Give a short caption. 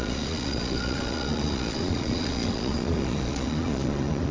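Queensland Rail New Generation Rollingstock electric train heard from inside the carriage while under way, with a steady rumble of wheels on rails.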